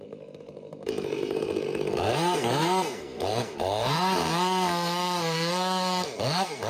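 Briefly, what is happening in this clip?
Large chainsaw cutting into a redwood trunk, its engine pitch wavering up and down as the bar bogs and frees in the wood.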